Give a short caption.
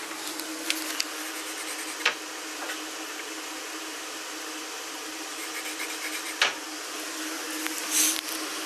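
A steady mechanical hum runs throughout. Over it come a few light knocks and two short scraping sounds as vinyl plank flooring is handled and fitted.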